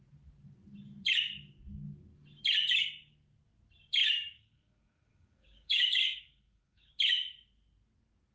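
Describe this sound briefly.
Budgerigar calling.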